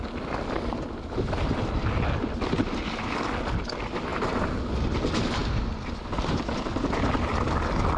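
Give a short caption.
Mountain bike riding fast down a rocky gravel trail: wind rushing over the action camera's microphone over the rumble of tyres on loose stones, with frequent clatter from the bike.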